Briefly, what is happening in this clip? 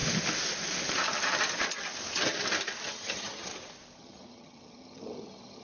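A Toyota car engine strains against a tow load in four rising surges of revving, dropping back between pulls. Each surge brings a loud rush of vines and brush tearing as the tangled load drags through a honeysuckle thicket.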